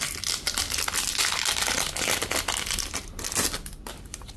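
Foil trading-card pack crinkling and tearing as it is opened by hand: a dense crackle, loudest in the middle, that dies down near the end.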